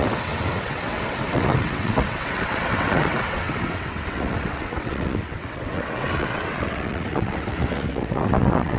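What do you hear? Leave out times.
Ocean surf at the shoreline: waves breaking and foamy swash rushing up the sand and drawing back, swelling and easing in slow surges. Wind buffets the microphone with a low rumble.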